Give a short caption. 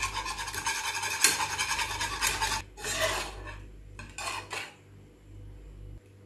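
Wire balloon whisk beating honey into peach purée in a saucepan.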